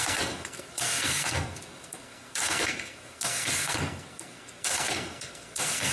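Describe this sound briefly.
Hustler hook winding machine cycling as it pulls 15 AWG copper wire around a core, one turn per cycle.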